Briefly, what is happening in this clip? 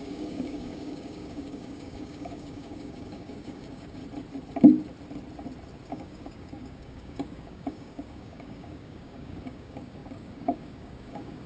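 Audio from the GoFast rocket's onboard camera in flight: a steady low hum with scattered knocks and rattles.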